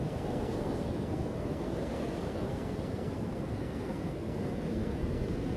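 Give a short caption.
Small sea waves washing and lapping over seaweed-covered shore rocks, a steady rush with a few brighter splashes, over a low rumble of wind on the microphone.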